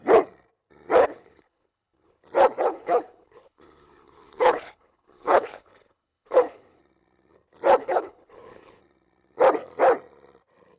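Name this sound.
dog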